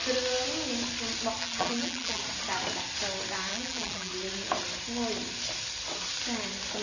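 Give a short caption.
Lemongrass paste (kroeung) and meat sizzling in hot oil in an aluminium wok, stirred with a metal ladle that scrapes and knocks against the pan over and over, with wavering squeaky scraping tones.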